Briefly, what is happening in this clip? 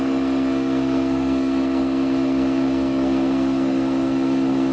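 Carbide end mill on a Precision Matthews PM-25 CNC mill roughing 4340 steel: a loud, steady pitched whine from the cut that holds one note throughout.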